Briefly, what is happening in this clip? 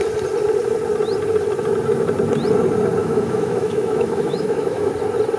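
Outdoor wetland ambience.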